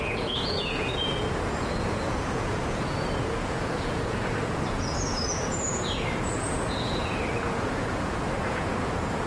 Rue Brûlée, Goussainville, France - Eglise de Goussainville, cloches-Covid19-YC
Au vieux village de Goussainville, pendant le Covid19 le trafic aerien presque a l arret, ambiance pres du cimetiere et cloches de l 'eglise. Une rare ambiance de Goussainville sans avion ..
France métropolitaine, France